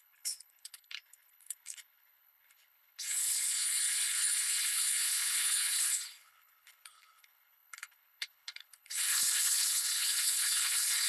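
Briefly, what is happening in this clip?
Electric hand mixer running with its beaters in a stainless steel bowl.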